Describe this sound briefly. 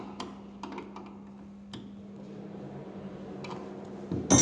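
Steel open-end wrenches clinking and clanking against the hold-down clamps and the router's slotted metal table as the clamps are tightened on a brass plate.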